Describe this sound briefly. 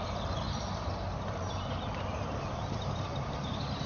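Outdoor ambience by a pond.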